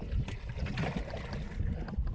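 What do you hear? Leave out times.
Water trickling and splashing.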